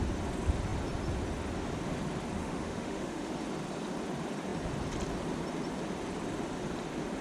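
Steady rush of a shallow river running over rocks, with a low rumble of wind on the microphone that eases after about three seconds.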